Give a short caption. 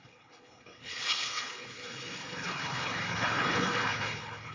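Road traffic: a motor vehicle passes.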